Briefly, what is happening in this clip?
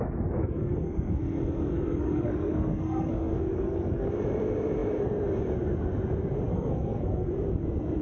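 Honda XR 200's single-cylinder four-stroke engine running under way, its pitch rising and falling with the throttle, under heavy wind rush on the microphone.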